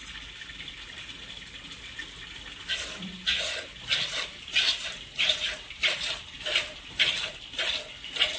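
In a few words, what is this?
hand milking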